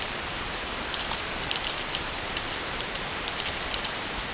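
Steady hiss with a few light computer-keyboard keystrokes, scattered in small clusters across the middle, as a line of code is typed.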